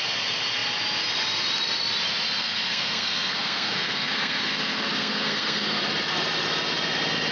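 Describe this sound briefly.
Eurocopter EC135's twin turboshaft engines running with the main rotor and fenestron tail rotor turning on the ground: a steady turbine whine and rotor noise.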